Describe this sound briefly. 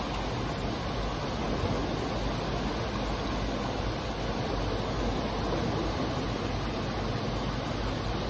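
Steady rush of water pouring over a dam spillway and churning in the river below it.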